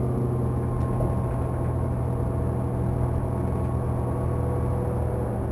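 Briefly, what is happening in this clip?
Inside a New Flyer DE40LF diesel-electric hybrid bus cruising at highway speed: a steady drone from the Cummins ISL inline-six diesel and Allison EP 40 hybrid drive, with several whining tones that drift slowly in pitch over road rumble.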